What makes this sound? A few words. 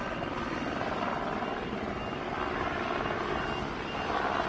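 aircraft engine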